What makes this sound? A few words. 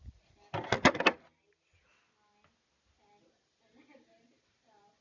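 knocking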